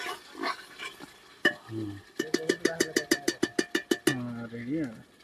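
Metal spatula stirring and scraping mutton masala in an aluminium pressure cooker: a fast run of ringing metallic scrapes, about ten a second, through the middle, over a light sizzle of the frying masala.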